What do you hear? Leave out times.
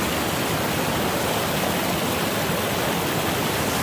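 Shallow creek water rushing over a small rocky cascade: a steady, unbroken rushing noise.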